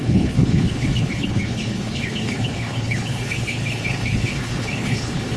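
Small bird chirping in short, scattered notes, with a quick even run of repeated chirps partway through, over a steady low hum and background noise.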